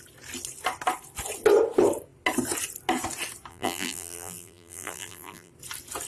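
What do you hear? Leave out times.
A spoon knocking and scraping against a metal cooking pot in quick, irregular strokes as pieces of beef are tipped into a frying onion-tomato masala and stirred through.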